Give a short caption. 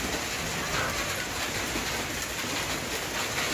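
Heavy rain mixed with hail pouring down in a steady, dense hiss of countless fine impacts.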